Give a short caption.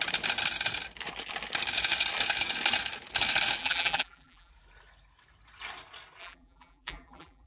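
Kitchen items being handled in a small van kitchen: scattered clicks, knocks and clatter.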